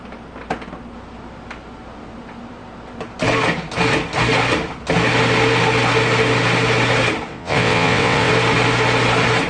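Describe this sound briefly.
Cuisinart food processor puréeing cooked tomatoes, peppers and onions.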